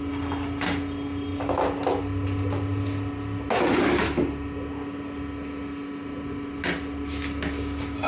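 A yellow plastic kitchen container being handled and put away, with one loud clatter about three and a half seconds in and a few light knocks around it, over a steady electrical hum.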